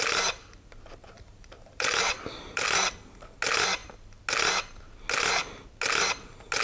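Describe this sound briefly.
First-generation Canon EOS film SLR taking a string of about eleven shots: each is a quick shutter clack with its built-in motor advancing the film.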